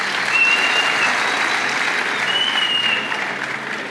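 A large audience applauding steadily, with two brief high-pitched tones heard over the clapping.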